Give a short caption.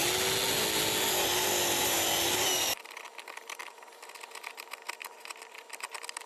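DeWalt angle grinder running at a steady pitch while it is worked against soft, rotted wood in a black walnut slab, clearing out the softwood.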